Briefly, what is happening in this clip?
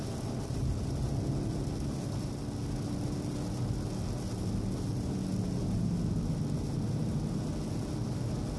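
Cabin sound of a 2014 VW Golf VII R's turbocharged 2.0-litre four-cylinder engine pulling hard at speed on a wet track, over a steady hiss of tyres and water spray.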